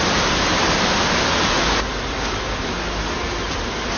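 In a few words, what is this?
waterfall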